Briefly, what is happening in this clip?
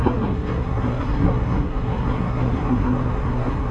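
Izu-Hakone Railway 13000 series electric train running, heard from inside the front of the car: a steady rumble with scattered clicks from the wheels over the rails, and a whine that slowly drops in pitch.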